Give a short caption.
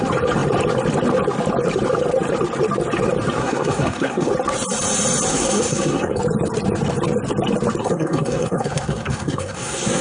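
A scuba diver breathing underwater through a regulator. There are four sharp bursts of high hiss as air is drawn in, and a continuous bubbling rumble of exhaled air between them.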